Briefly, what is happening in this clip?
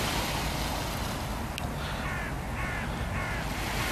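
Steady rush of wind and surf at the shore, swelling and easing.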